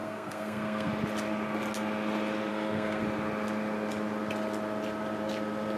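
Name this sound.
crow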